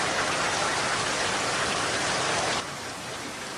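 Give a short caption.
Steady rain falling, an even hiss.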